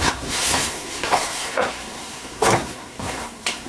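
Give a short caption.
Large newsprint pages rustling as they are handled and put aside, with a handful of light knocks and taps of things set down on a desk.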